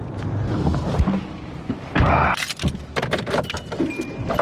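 Handling noises: scattered clicks and rattles, with one louder rushing scrape about two seconds in and a quick run of small clicks near the end.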